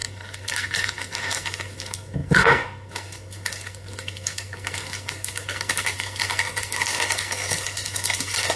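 A small vanilla sachet crinkling as it is cut open and shaken out over a mixing bowl, with a string of small crackles in the second half. One short, sharp knock or snip about two and a half seconds in is the loudest sound.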